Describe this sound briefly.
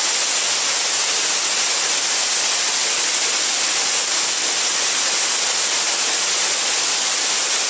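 Mountain creek rushing over rocks in small cascades and a waterfall: a steady, loud, hissing rush of water.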